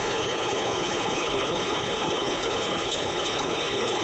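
Simulated truck diesel engine idling, played by an RC truck sound module through a small box speaker. Faint regular ticks, about two a second, join in about halfway through.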